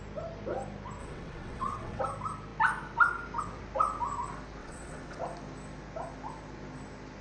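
Shih Tzu whining, a string of short high-pitched whimpers and yelps, thickest and loudest around two and a half to three and a half seconds in, then sparser.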